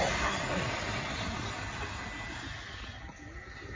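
Several people forcefully breathing out together in one long hissing exhalation, a qi gong release of anger. It starts suddenly on the count and fades after about three seconds.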